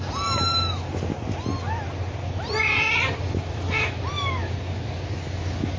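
Kittens mewing: four or five short, high-pitched mews that rise and fall in pitch, the loudest about three seconds in.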